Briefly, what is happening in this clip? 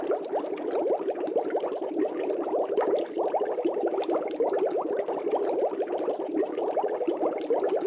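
Air bubbles rising steadily through aquarium water, a dense, even bubbling made of many small pops.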